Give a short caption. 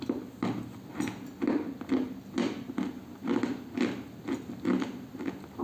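Close-up crunching as dry, chalky white lumps are bitten and chewed.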